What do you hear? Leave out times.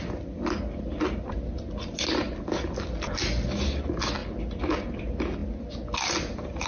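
Close-miked eating: crunchy bites and chewing.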